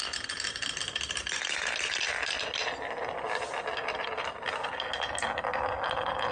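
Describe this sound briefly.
Glass marbles rolling down wooden wave-groove slopes: a continuous clicking rattle as they swing through the curves and knock against the wood and each other.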